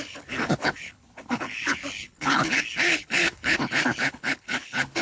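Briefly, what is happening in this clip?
A flock of domestic ducks quacking.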